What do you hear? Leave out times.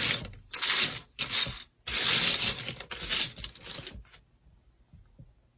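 LEGO boxes, bags and plastic pieces being handled: irregular clattering clicks, rattles and scrapes.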